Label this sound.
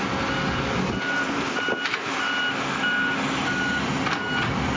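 reversing alarm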